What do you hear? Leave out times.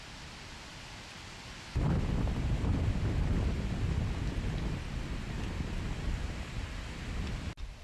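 Wind noise in the woods: a steady hiss.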